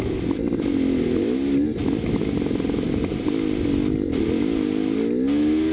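Dirt bike engine running hard while riding on sand, its pitch rising and falling as the throttle is worked, with brief drops in the noise about five times as the throttle is rolled off.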